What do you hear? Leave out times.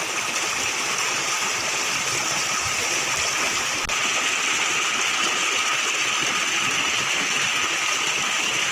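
Shallow rocky stream running steadily over stones and small cascades, a continuous rush of water.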